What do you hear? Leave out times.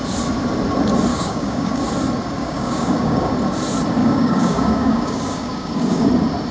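Push broom scraping over interlocking paving stones in repeated strokes, over a faint steady hum.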